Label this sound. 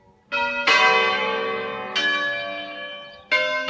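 church bell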